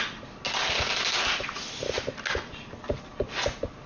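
A deck of playing cards being shuffled by hand: a dense rustling run of about a second, then a string of short sharp clicks and snaps.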